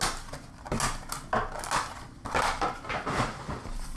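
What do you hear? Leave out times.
Scattered clicks, scrapes and knocks of a trading-card box being opened by hand, its insert lifted out and a hard plastic card case handled.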